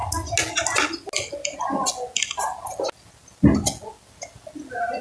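Close-up eating sounds: fried instant noodles being slurped in, then chewed, with many short wet mouth clicks and lip smacks. A single low thump comes about three and a half seconds in.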